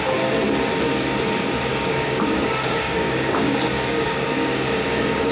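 Velleman Vertex K8400 3D printer printing: its stepper motors whir in quickly changing tones as the print head moves back and forth, over the steady hum of its cooling fan, with a few light ticks.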